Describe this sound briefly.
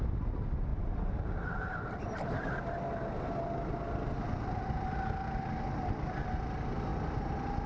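Racing go-kart engine heard from on board under race load.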